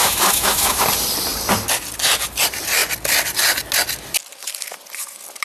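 Wet concrete mix being tipped and scraped out of a plastic bucket into a wooden step form: a run of irregular scraping strokes that stops suddenly about four and a half seconds in.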